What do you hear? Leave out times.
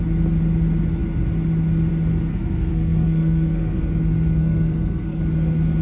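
Cabin sound of a Boeing 737-800's CFM56-7B jet engines at taxi idle: a steady rumble and whine.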